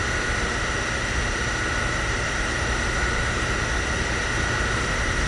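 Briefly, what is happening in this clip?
Small motor running steadily: a constant hum with high whines over a low rumble, starting and cutting off abruptly.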